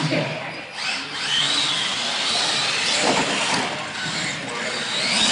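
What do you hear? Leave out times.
R/C monster truck's electric motor whining as the truck drives, its pitch rising and falling as it speeds up and slows down.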